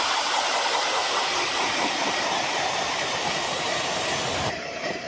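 Hand-cranked 150 mm ice auger grinding steadily down through thick lake ice, its sharp blades scraping and shaving. The sound thins a little over a second before the end.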